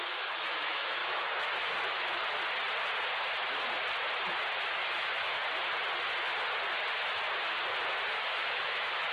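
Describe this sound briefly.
Loud, steady rushing of air over a small camera mounted on the nose of a radio-controlled Ellipse 2V slope-soaring glider in flight. It is wind noise from the flight, not a motor.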